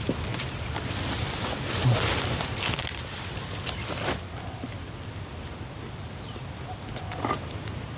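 Dry oil palm frond leaflets rustling, with a few crackles, as a hand works among them in bursts over the first four seconds, then stopping. Underneath is a steady high-pitched insect drone.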